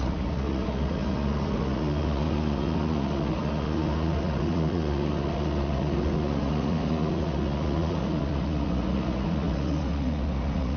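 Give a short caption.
SkyTrak telehandler's diesel engine running under load as the machine drives over rough ground, its engine speed rising and falling.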